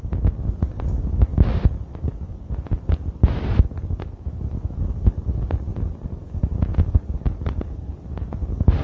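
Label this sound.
wing flapping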